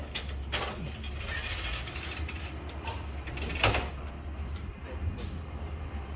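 Scattered knocks and clatter of construction work over a steady low rumble, with the loudest knock about three and a half seconds in.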